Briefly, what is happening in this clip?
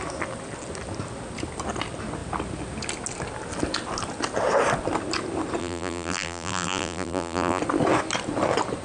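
Close-miked chewing and mouth sounds of a person eating rice and fish curry by hand: a continual run of wet clicks and smacks.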